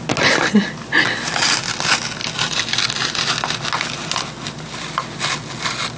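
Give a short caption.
A paper cup being torn apart by hand: irregular rips, with crinkling and small crackles as the torn paper is pulled and handled.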